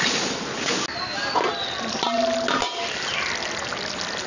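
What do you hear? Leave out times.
An aluminium lid clanks onto a metal karahi.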